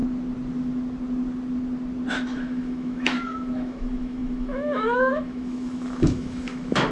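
Black Chausie kitten meowing: two short calls about two and a half and three and a half seconds in, then a longer meow with a rising, wavering pitch about four and a half seconds in. A steady low hum runs underneath, with a few sharp clicks.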